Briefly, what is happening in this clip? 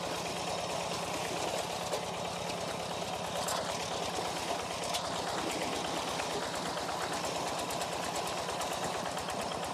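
Two-wheel hand tractor's single-cylinder diesel engine running steadily under load as the cage-wheeled tractor works through deep flooded mud.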